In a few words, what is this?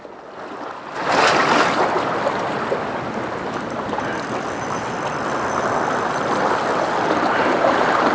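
ocean waves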